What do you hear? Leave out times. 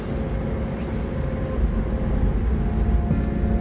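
Car engine and road noise heard from inside the cabin while driving.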